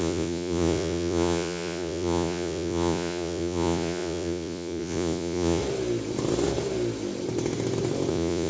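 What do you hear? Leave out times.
A 49 cc two-stroke mini ATV engine running through a custom exhaust and revved up and down again and again.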